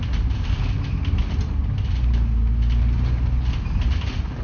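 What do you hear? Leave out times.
Bus riding on the road: a low engine drone that rises and falls in steps.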